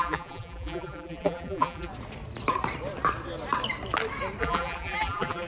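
Pickleball paddles striking a hard plastic ball in a rally: a quick run of sharp, hollow pops, roughly one every half second. Voices are heard behind them.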